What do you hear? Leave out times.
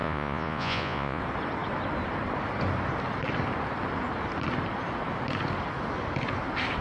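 A basketball bouncing on an outdoor court.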